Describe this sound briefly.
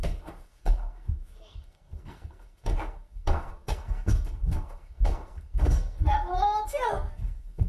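Repeated, irregular dull thuds of children jumping and landing on an inflatable air-track tumbling mat, with bursts of children's shrieks and chatter.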